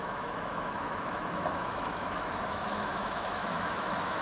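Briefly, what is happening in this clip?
A steady engine drone with a broad rushing noise over it, holding an even level throughout.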